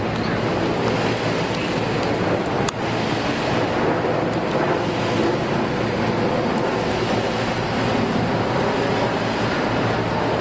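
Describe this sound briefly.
Steady, loud jet noise from the Boeing 777-200ER's twin turbofan engines as the airliner flies overhead.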